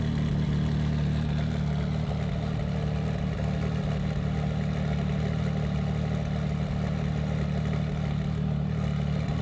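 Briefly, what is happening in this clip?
BMW M4 GT3 racing car's twin-turbo straight-six idling steadily while warming up.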